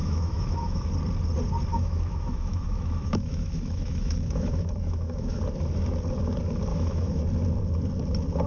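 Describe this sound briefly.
Steady loud wind noise on a cyclocross bike's onboard camera microphone, over the low rumble of knobby tyres rolling on mud and wet tarmac at race pace.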